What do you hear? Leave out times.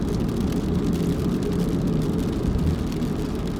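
Steady low rumble of a car's engine and tyres while driving, even in level throughout.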